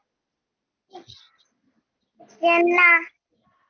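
A high-pitched voice calls out two drawn-out syllables about two and a half seconds in, after a faint brief sound just over a second in.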